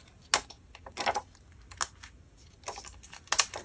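Scattered light clicks and crinkles of a clear plastic sheet of adhesive enamel dots being handled while a dot is picked off it with the fingers, about five short sounds with quiet gaps between.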